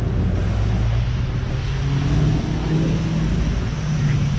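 A car engine running at low speed nearby, a low steady rumble whose pitch rises slightly about two seconds in.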